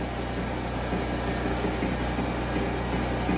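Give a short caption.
Turbo Tubs carnival ride running with its tubs turning: a steady mechanical hum and rumble that grows slightly louder.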